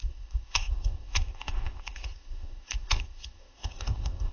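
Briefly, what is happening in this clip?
Typing on a computer keyboard: irregular key clicks in short runs with brief pauses between them.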